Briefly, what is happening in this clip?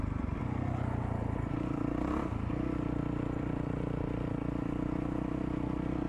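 Single-cylinder 450 four-stroke dirt bike running under way, heard from the rider.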